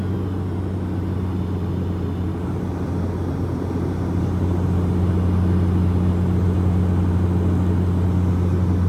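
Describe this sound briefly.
Cabin drone of a Dash 8 Q400 turboprop airliner's engines and propellers on approach.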